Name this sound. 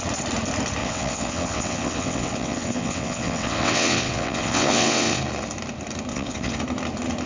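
race car engine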